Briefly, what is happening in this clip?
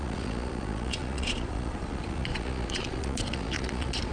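Small, irregular plastic clicks and scrapes as a wedge lock is pushed into a Deutsch DT connector housing with an install tool.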